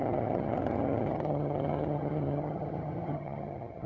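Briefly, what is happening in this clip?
UAZ-469 off-roader's engine revving hard under load as it ploughs through deep mud, the revs rising and falling.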